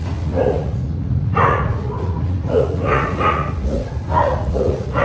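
A baby monkey giving a series of short high calls, about eight in all, over a steady low hum.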